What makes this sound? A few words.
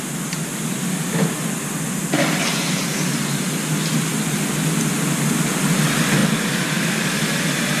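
traffic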